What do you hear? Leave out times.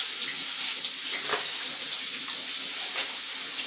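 Hands fitting the screw lid with its airlock tube onto a plastic fermentation tank.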